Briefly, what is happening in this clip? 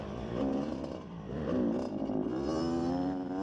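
Yamaha YZ85's two-stroke single-cylinder engine being ridden hard on a dirt track, its pitch climbing and falling over and over as the throttle is opened and rolled off through the gears.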